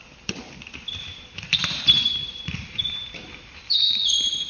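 Handball bouncing and smacking into hands on a sports hall floor: about six sharp thuds, mixed with high drawn-out squeaks of sports shoes on the court.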